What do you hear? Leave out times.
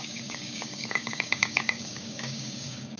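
Chicken cooking in a frying pan with a steady sizzling hiss and a low hum.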